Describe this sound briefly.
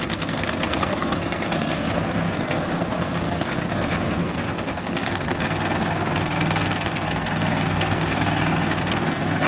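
Nitromethane-burning supercharged V8 engines of nitro Funny Cars running loud and steady behind the starting line.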